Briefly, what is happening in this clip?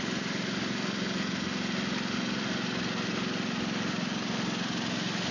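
A small engine running steadily, an even low drone that does not change.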